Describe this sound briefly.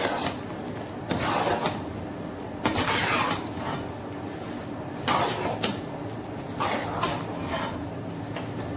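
Spoon stirring fried boondi into sugar syrup in a kadai.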